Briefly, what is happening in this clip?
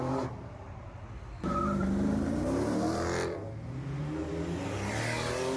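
Performance cars accelerating hard past one after another, engine and exhaust note rising through the gears in repeated sweeps. Sudden cuts break between the passes.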